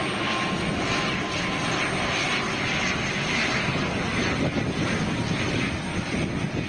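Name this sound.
airplane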